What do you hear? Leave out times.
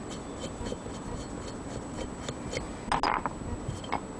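Handling noise: irregular clicks, knocks and scrapes as the cast-iron and wooden parts of an antique hand-crank sewing machine are picked up and moved about.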